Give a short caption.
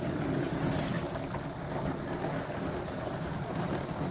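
Motorized LEGO train running on plastic LEGO track: a steady electric-motor drone with wheel rumble.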